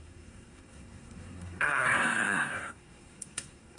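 Hand shears forced through a thick Sancang (Premna microphylla) bonsai branch. About two seconds in there is a loud strained noise lasting about a second, falling in pitch, then two sharp clicks as the cut goes through.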